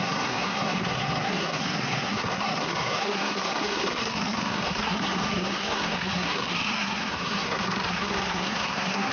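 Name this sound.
reciprocating saw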